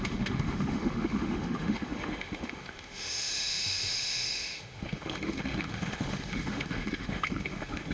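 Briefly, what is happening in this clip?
Scuba diver breathing on a regulator underwater, five breaths: each a short hiss of the inhale through the demand valve.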